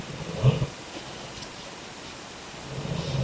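Felt-tip marker dragging across a styrofoam tray, two short, faint, low rubbing strokes: one about a second in, the louder, and a longer one near the end.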